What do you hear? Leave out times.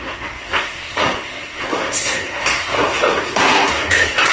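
Handguns being taken from a bag and set down on a hard tabletop: a series of knocks and metallic clinks.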